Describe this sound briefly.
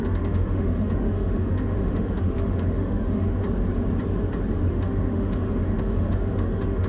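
Liebherr LTM 1250-5.1 mobile crane's diesel engine running steadily, heard inside the operator's cab as a constant deep hum.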